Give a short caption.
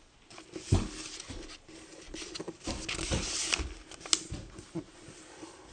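A sheet of paper rustling and scraping as it is folded by hand and its creases pressed flat against a table, in irregular short strokes.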